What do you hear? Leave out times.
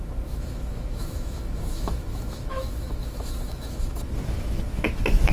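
Close-miked breathy exhales through an open mouth.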